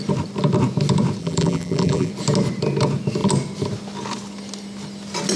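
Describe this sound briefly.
Rapid, faint metal clicking and scraping as a threaded spreader tool is worked by hand against the spring-loaded jaw mechanism of an Eckold Handformer metal shrinker.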